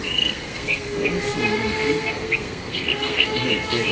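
Small birds chirping: a run of short, high rising chirps, several a second, over a faint steady hum.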